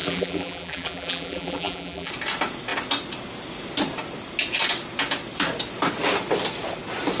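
Light, irregular metallic clicks and clinks of a hand wrench being worked on the bolts of a home-built belt grinder's tool rest and platen, at times several in quick succession.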